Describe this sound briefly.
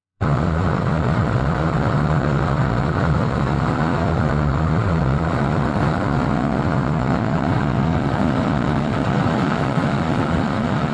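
Yezdi Scrambler motorcycle riding fast, heard from the handlebars: heavy wind rush over the microphone mixed with the engine running. It starts after a brief gap of silence and gradually quietens as the bike slows from its top speed of about 136 km/h.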